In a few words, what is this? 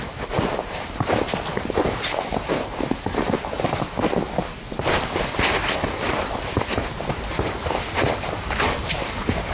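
footsteps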